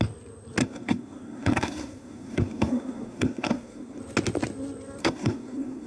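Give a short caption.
Wild honeybees buzzing in a steady low hum around their disturbed nest.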